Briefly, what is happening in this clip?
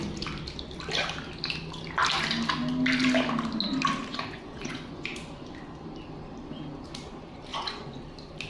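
Water splashing and sloshing in a metal washbasin as hands scoop and rub it over a bathing baby monkey, in short irregular splashes.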